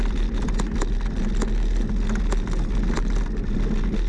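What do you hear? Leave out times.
Wind rushing over an action camera's microphone while riding a mountain bike: a loud, steady low rumble with scattered clicks and rattles.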